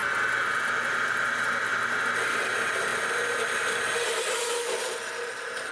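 Small horizontal metal-cutting band saw running steadily, its blade cutting through a half-inch copper pipe held in the vise: a steady whine that begins abruptly.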